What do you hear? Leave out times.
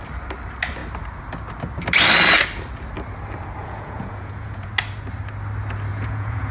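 Cordless drill-driver turning floorboard screws on a mobility scooter, run in short trigger bursts.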